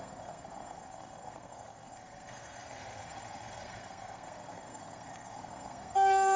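Diesel train engines running steadily as the trains approach, then a train horn sounds loudly near the end, a single held note.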